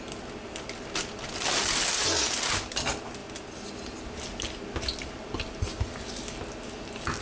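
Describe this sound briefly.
Wooden spatula scraping and clicking against a glass bowl as whitebait is mixed into mashed rice.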